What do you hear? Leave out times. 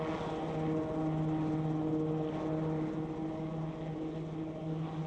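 Piasecki X-49A compound helicopter running.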